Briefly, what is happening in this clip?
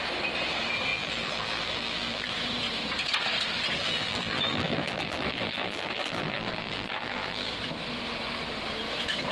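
Hyundai HX 360L mining excavator's diesel engine running steadily under load while its bucket scoops broken stone.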